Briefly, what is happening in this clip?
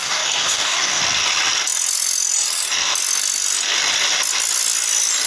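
A knife blade being ground against the spinning stone of a foot-pedalled grinding wheel: a continuous rasping hiss of steel on stone that shifts in strength, with the clatter of the machine's chain and belt drive.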